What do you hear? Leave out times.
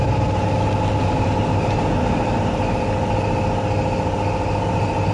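Car engine idling steadily, with a few sharp clicks over it.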